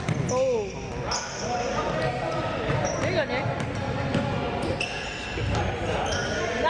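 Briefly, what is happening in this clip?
Basketball game sounds on a hardwood gym floor: the ball bouncing and hitting the floor repeatedly, short sneaker squeaks, and players and spectators calling out.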